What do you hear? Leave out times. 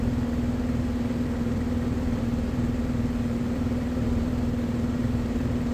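Steady machine hum at one constant pitch, with no change in speed or level.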